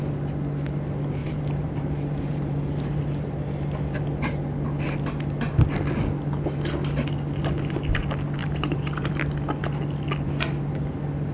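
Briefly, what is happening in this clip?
Close-up mouth sounds of a person chewing and biting into cheesy charcoal-dough pizza: small scattered wet clicks and crunches.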